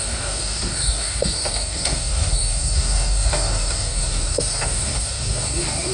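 A steady, high-pitched chirring of insects, with two short hollow knocks, one about a second in and one near two-thirds of the way through.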